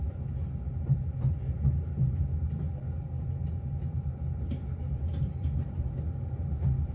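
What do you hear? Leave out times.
Narrow-gauge diesel railcar (Jenbacher VT 137 515) running through a station as heard by someone riding on it.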